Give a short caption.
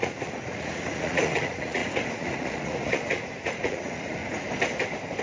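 Level-crossing warning alarm sounding in a pulsing repeated tone.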